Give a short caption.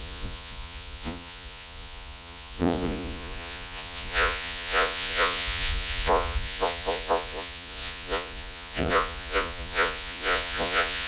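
Fried rice sizzling in a hot wok while a wooden spatula stirs and turns it, with frequent quick, irregular scrapes and knocks of the spatula against the wok over a steady sizzle.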